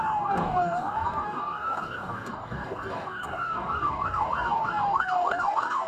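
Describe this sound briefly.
Police car sirens.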